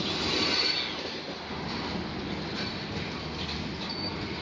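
Cars of a passing freight train rolling by, a center-beam flatcar then covered hoppers: steady noise of steel wheels running on the rails, with a few brief faint high wheel squeals.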